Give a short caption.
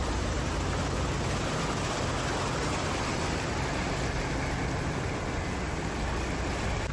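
A car driving through deep floodwater in the rain: water washing and spraying against the body over the engine's low, steady drone.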